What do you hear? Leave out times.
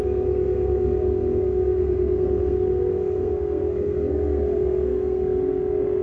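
Bulk carrier's deck crane machinery running while it works a coal grab over the hold.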